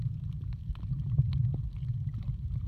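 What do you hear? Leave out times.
Water sound picked up by a camera held underwater while snorkelling.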